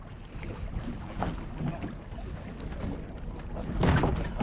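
Wind buffeting the microphone over water lapping at the side of a small boat, with a louder rush about four seconds in.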